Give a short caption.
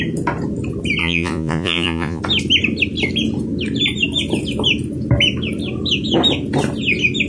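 Young chickens peeping in quick runs of short, high, falling notes, with scattered sharp pecking taps on the concrete floor.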